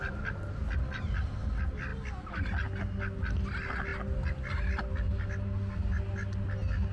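Domestic ducks quacking in many short, repeated calls, over a steady low hum.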